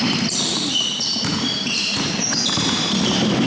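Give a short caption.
Indoor basketball game: a ball bouncing on the court, many short high sneaker squeaks, and players calling out, echoing in a large hall.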